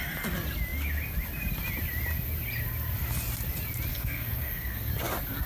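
Calf suckling at a cow's udder: faint wet sucking and slurping.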